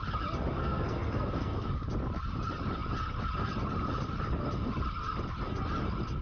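Fishing reel being cranked steadily as a fish is brought up to the boat, giving a steady high-pitched whine that stops near the end. Wind on the microphone adds a low rumble throughout.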